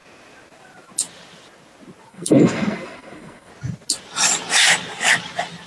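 Computer mouse clicks and handling noise picked up by a video-call microphone set too loud: a few sharp clicks, a louder thud about two and a half seconds in, then a run of scratchy rubbing near the end.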